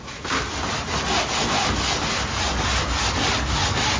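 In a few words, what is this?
scrubbing sponge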